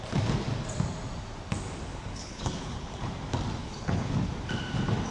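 A basketball bouncing on a wooden gym floor, with sneakers squeaking in short high chirps as players run, in a large gym.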